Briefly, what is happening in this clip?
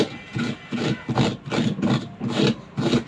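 Chili peppers and salt being crushed and ground in a dish for a dipping sauce.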